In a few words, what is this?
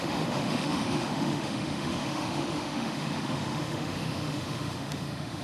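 vehicle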